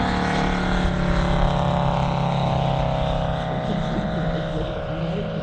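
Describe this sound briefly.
Five-cylinder Valach VM-250 R5 radial engine of a half-scale RC Bücker Jungmeister running steadily at flight power on a low pass.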